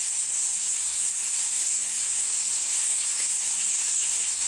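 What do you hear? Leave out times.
Marinated boneless chicken tikka pieces sizzling steadily in hot oil in a flat pan, with a few faint crackles.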